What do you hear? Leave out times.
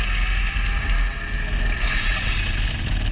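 Harley-Davidson motorcycle running at steady cruising speed, buried under heavy wind rumble on the helmet-mounted camera's microphone.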